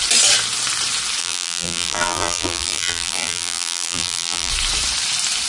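Sliced spiny gourd and onion sizzling in oil in a kadhai, with a metal spatula scraping against the pan in several strokes as it is stirred.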